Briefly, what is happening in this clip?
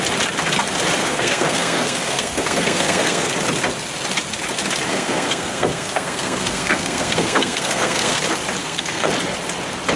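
Heavy wind-driven rain and hail from a severe thunderstorm pelting down: a dense, steady hiss with many sharp ticks of impacts.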